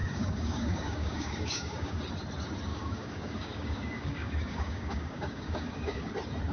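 Double-stack intermodal freight cars rolling past on the rails: a steady low rumble of wheels and couplers, with a few sharp clicks about one and a half seconds in. A thin, high wheel squeal shows briefly at the start and comes back near the end.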